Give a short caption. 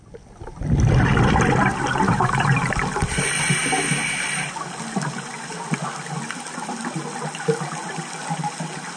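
Scuba diver breathing through a regulator underwater.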